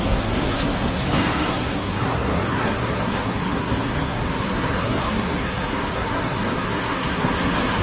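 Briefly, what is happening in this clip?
Ocean surf breaking and washing onto a beach, a steady rush that swells with each wave.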